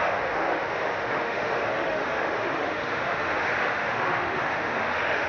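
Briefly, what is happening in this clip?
Pressure washer running steadily, its motor hum under the hiss of the water jet hitting a tractor's engine and bodywork.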